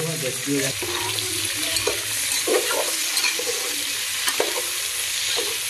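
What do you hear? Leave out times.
Freshly added sliced onions sizzling steadily in hot oil in an aluminium pot, stirred and scraped around with a spatula.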